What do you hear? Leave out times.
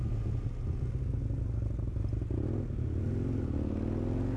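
Husqvarna Nuda 900's parallel-twin engine under way, accelerating through the gears.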